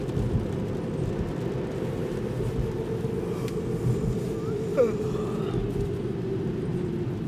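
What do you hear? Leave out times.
Inside a Tesla Model 3's cabin on wet highway pavement: steady road and tyre noise with rain on the car.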